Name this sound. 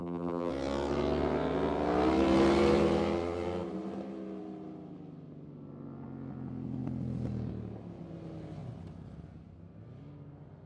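motorcycle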